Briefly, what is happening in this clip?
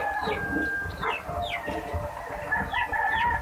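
Chickens calling faintly in the background: many short, high, falling cheeps.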